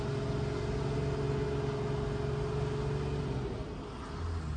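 Toyota 4x4's diesel engine running with road noise, heard from inside the cab while driving. The engine note drops to a lower pitch about four seconds in.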